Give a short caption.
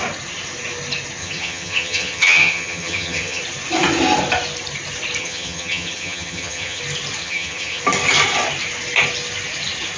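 Dishes, pots and cutlery clinking and clattering at irregular moments.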